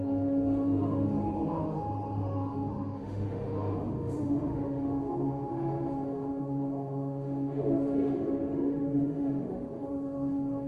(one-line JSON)
{"title": "Bohicon, Bénin - village souterrain d'Agongointo-Zoungoudo", "date": "2016-11-08 13:33:00", "description": "concert dans le village souterrain d'agogointo", "latitude": "7.18", "longitude": "2.07", "altitude": "165", "timezone": "GMT+1"}